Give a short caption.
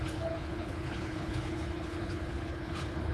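Osaka Monorail 2000 series train with Hitachi IGBT inverter running, heard on board: a steady motor whine over a low running rumble.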